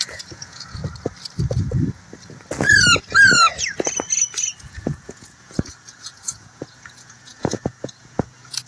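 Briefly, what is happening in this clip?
Indian ringneck parakeets calling.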